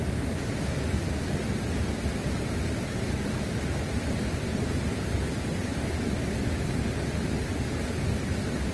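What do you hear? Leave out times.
Water at a waterfall rushing steadily, an even noise that does not change.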